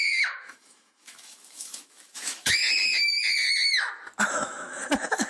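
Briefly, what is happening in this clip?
Wrapping paper crackling and tearing as a small present is unwrapped.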